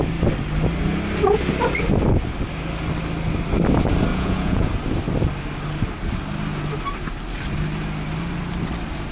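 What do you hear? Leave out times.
Toyota FJ40 Land Cruiser engine working under load as it crawls up steep slickrock, its pitch rising and falling as the throttle is worked.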